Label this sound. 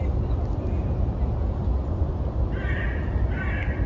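bird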